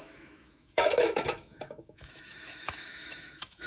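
Hands handling clear plastic packaging and a stack of trading cards: a sharp click at the start, a crinkling rustle about a second in, then faint light handling sounds.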